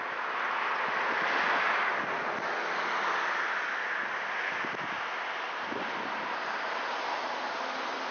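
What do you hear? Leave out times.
Road traffic going by outdoors.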